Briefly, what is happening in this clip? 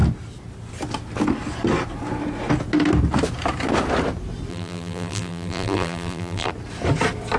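A wooden cantilever tool chest being opened and worked by hand: brass latch clicks and wooden trays and lids knocking. Two longer stretches of wood rubbing and scraping.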